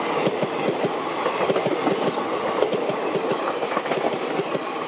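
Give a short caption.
A diesel train passing close by on Indian Railways track.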